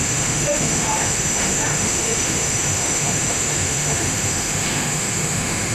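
FY800J heated-blade fabric slitter rewinder running steadily as it winds slit ribbon onto rolls: a low hum under a high hiss with a thin, steady high whine.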